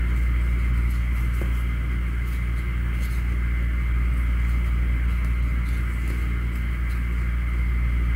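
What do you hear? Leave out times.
Steady low background hum with a thin, faint high whine, unchanging throughout, with a few faint scattered ticks.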